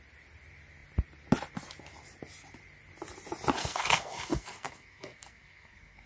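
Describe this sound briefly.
A small white cardboard product box being opened by hand: scraping, tearing and rustling of cardboard and packing in irregular bursts, with a few sharp clicks.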